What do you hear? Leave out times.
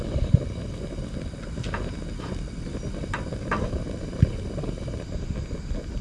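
Fish fillets frying in oil in a pan on a portable butane stove.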